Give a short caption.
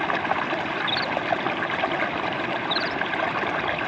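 Water trickling and splashing steadily.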